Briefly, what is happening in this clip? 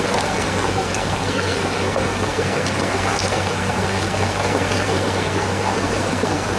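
Shallow river running steadily over stones, with water sloshing around hands rinsing in the current.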